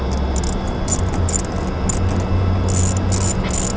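Hose clamps on an intake coupler being tightened with a hand driver: faint, irregular high-pitched clicking from the clamp screw turning, several clicks a second.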